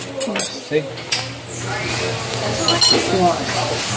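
Cutlery clinking against ceramic plates and a mug at a table, with several sharp clinks in the first second and another about three seconds in. A steady low hum runs underneath.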